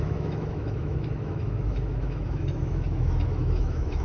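Steady low rumble of a 2020 Peterbilt semi truck's diesel engine and drivetrain, heard from inside the cab while the truck is rolling at low speed.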